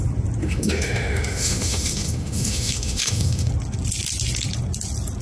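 Crinkling and tearing of a small blade wrapper handled in thin plastic gloves, with several sharp clicks and rustles scattered through.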